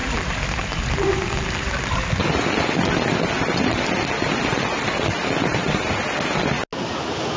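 Torrential rain falling and splashing on flooded ground, a dense crackling patter. The sound changes abruptly about two seconds in, growing denser, and changes again with a brief dropout near the end.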